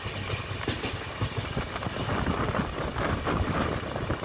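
Rumble and irregular clatter of the 12932 AC Double Decker Express's coach wheels running on the rails at speed, with sharp knocks crowding together and growing louder in the middle.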